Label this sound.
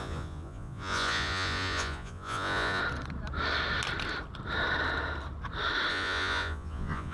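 pliers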